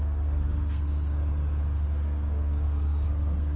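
Steady low mechanical drone with a constant hum above it, unchanging throughout.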